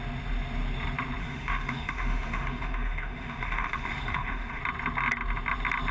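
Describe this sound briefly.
Wind rushing over a wing-mounted camera on a hang glider in free flight.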